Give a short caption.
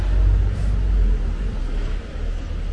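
City street ambience: road traffic going by.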